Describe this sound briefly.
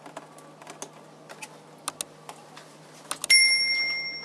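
Light clicks and knocks of a TV power supply board being handled and fitted onto the set's sheet-metal back chassis.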